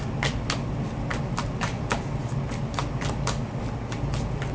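A deck of tarot cards being hand-shuffled: irregular crisp card snaps and slides, a few a second, over a steady low hum.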